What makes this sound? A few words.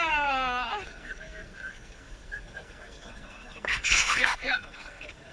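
human voice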